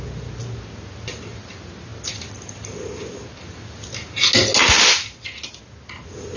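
Small clicks and taps of an IC chip being worked out of its socket on a perfboard, with one louder scraping rustle about four seconds in.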